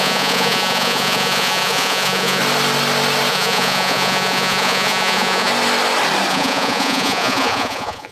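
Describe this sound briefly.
Black+Decker corded jigsaw sawing through plywood, its motor running at a steady pitch.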